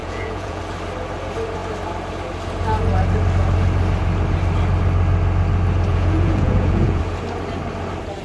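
Engine of the boat carrying the camera running steadily with a low hum, growing louder about two and a half seconds in as it speeds up and easing back near the end.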